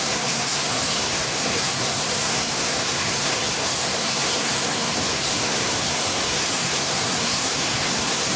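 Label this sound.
hiss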